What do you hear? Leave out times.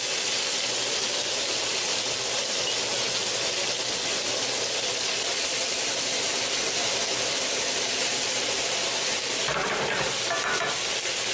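Oil sizzling steadily in a skillet as seasoned fish fillets fry and julienned peppers, carrots and onions sauté and are stirred with a utensil.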